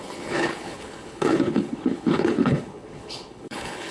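A spatula clattering and scraping in an electric frying pan of frying giblets, a burst of sharp knocks lasting just over a second from about one and a half seconds in.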